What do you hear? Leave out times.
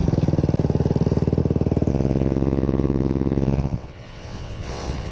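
KTM 250 dirt bike engine close up, revving up and down over and over as the bike accelerates and backs off along a sand track.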